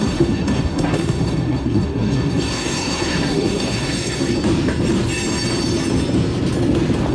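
Covered hopper cars rolling past on the rails, wheels clacking over rail joints. A high-pitched wheel flange squeal sets in about two and a half seconds in, holds for a couple of seconds, and returns briefly near the end.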